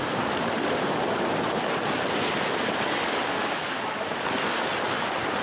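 A giant sheet of paper, about 15 by 15 metres, rustling steadily as several people lift and move it: a continuous rushing noise that cuts off suddenly near the end.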